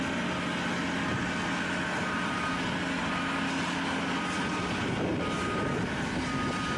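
Excavator's diesel engine running steadily at a pipe-laying site, with faint short beeps coming and going over it.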